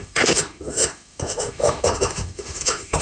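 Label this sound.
pencil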